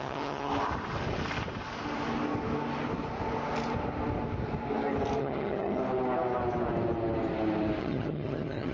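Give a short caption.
Nine Pilatus PC-7 turboprop trainers flying over in close formation: the combined drone of their Pratt & Whitney PT6A turboprop engines and propellers.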